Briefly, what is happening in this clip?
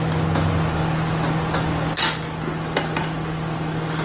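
Small clicks and snips of pliers or wire cutters working insulated hookup wire.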